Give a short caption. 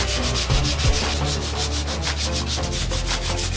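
Sanding block with fine abrasive paper rubbed in rapid back-and-forth strokes over a thin etched brass plaque, taking black spray paint off the raised face so that only the etched letters stay filled.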